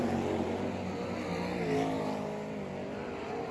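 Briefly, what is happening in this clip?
A pack of winged 360 sprint cars racing on a dirt oval, several V8 engines revving and backing off together through the turns.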